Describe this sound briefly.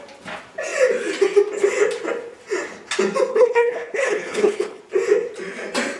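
Two young men laughing hard together in uncontrollable fits of giggling and chuckling.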